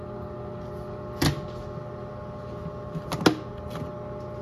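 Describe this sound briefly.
Toy washing machine's small electric motor spinning the drum fast with a steady whine.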